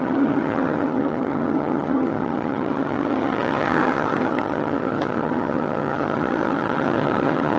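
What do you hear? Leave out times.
Car driving along a city street, heard from inside the cabin: steady engine and tyre noise.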